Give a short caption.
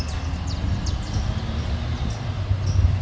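Steady low outdoor rumble of traffic and wind.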